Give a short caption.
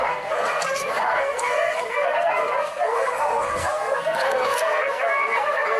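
A pack of rabbit beagles baying together on a rabbit's track, many voices overlapping in a continuous chorus of howls and yelps.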